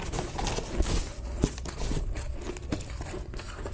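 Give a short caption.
Shaved ice being bitten and chewed: dense, irregular crunching and crackling, with hands scooping and squeezing the loose ice.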